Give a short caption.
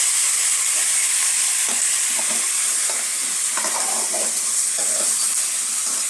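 Chicken curry frying and sizzling in a metal karahi on a gas stove, while a metal spoon stirs and scrapes the pan with frequent clicks and knocks.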